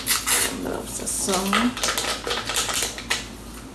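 A foil-lined seasoning packet being torn open and crinkled as it is emptied: a run of quick, irregular dry crackles and clicks.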